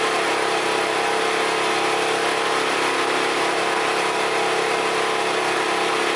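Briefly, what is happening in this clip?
A steady engine-like drone: a constant hum over an even hiss that holds the same level throughout.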